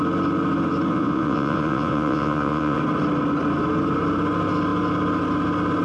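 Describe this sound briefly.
John Deere 3650 tractor's six-cylinder diesel running steadily under heavy load while pulling a disc harrow through clay soil.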